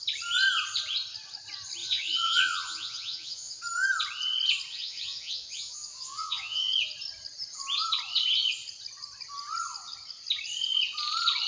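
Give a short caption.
Birds calling over and over.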